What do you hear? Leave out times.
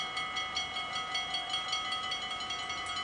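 Several mechanical level-crossing bells ringing together with rapid, evenly repeated strikes, a steady ringing clang: the warning that a train is approaching and the barriers are closing.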